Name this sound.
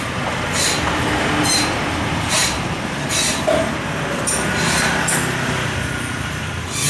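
handling noise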